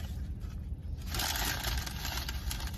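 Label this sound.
rustling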